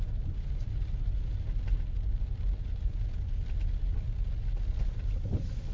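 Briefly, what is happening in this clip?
Car heard from inside the cabin while driving slowly on a wet road: a steady low rumble of engine and tyres.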